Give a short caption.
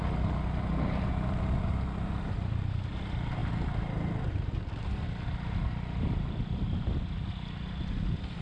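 Bajaj Avenger 220 motorcycle's single-cylinder engine running steadily under way, mixed with deep wind rumble on the microphone.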